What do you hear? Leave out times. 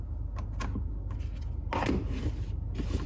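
A metal spoon tipping powder into a plastic shaker bottle and the bottle's lid being screwed on.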